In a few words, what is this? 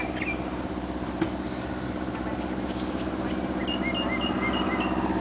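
airplane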